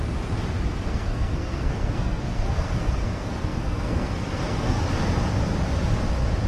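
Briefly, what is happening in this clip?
Sea surf breaking and washing over a rocky shore in a steady rush.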